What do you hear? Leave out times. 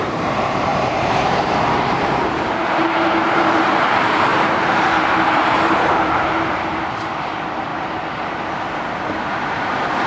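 Motorway traffic passing below: heavy lorries and cars driving by, a steady tyre-and-engine noise that swells and eases as each vehicle approaches and goes past.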